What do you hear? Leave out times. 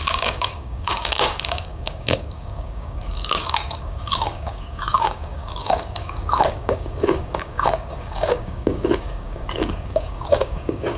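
Close-miked bites into a raw cactus pad.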